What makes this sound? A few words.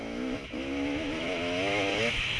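dirt bike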